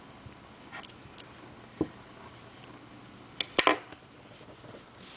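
A sewing needle and rubber eraser handled on a wooden tabletop: a couple of light clicks and a dull knock, then, about four seconds in, a quick run of sharp clicks as the metal needle is set down on the table.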